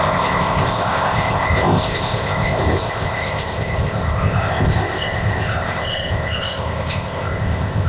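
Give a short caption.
Caterpillar D8 bulldozer's diesel engine running steadily as it works rubble, with a high whine and a back-up alarm beeping at an even pace.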